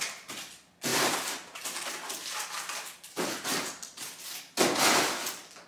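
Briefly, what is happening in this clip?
Plastic-wrapped packs of small cardboard eyelash boxes rustling and clacking as they are handled and stacked into a suitcase, in quick irregular bursts.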